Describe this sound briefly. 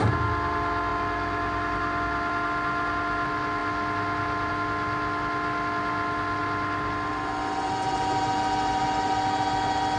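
Metal lathe with a drill in its spindle.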